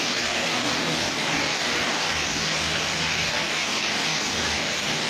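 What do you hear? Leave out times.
Hailstorm: dense hailstones pelting the ground and roofs in a loud, steady rush of noise.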